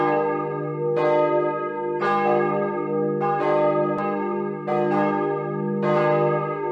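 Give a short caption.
Full peal of church bells played from sampled bells in a bell-ringing simulator, several bells swinging together.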